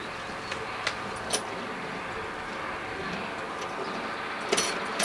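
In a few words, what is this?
ambience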